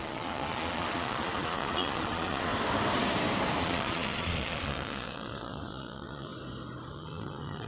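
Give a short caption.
Vehicles driving past on a rain-wet road.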